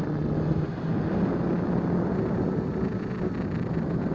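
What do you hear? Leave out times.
Blade 200 QX quadcopter's brushless motors and propellers whining in flight, heard from the camera mounted on it. The whine changes pitch with the throttle.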